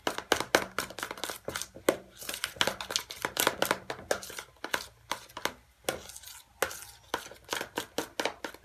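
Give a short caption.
A spoon stirring sticky slime in a plastic bowl.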